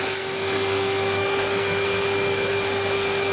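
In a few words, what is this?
vacuum cleaner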